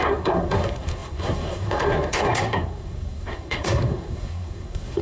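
Irregular clicks, knocks and rattles of a nut driver and screws being worked against a dryer's sheet-metal front bulkhead and cabinet, as its screws are taken out, with the sharpest knock about three and a half seconds in.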